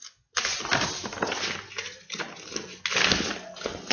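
Paper rustling and handling noise as the pages of a picture book are turned and the book is moved about close to the microphone. It starts about half a second in and goes on irregularly.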